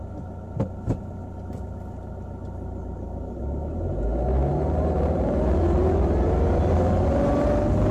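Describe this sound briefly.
Suzuki car's engine heard from inside the cabin, running steadily at low revs.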